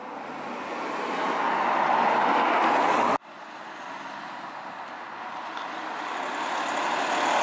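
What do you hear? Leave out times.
Car traffic on a village street.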